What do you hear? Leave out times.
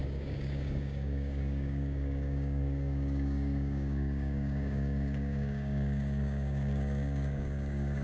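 A small boat's outboard motor running at a steady speed, a constant low hum.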